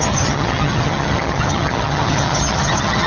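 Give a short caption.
Small birds in a mixed finch and softbill aviary giving scattered short, high chirps and calls over steady background noise.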